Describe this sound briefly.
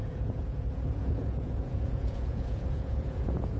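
Harbour ferry under way: a steady low rumble from its engines and wash, with wind buffeting the microphone and a faint steady hum.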